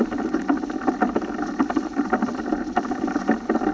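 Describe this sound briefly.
Mountain bike riding over a rough dirt forest track, heard through the bike-carried camera: a steady muffled rumble of tyres and jolting, with constant small rattles and knocks from the camera mount.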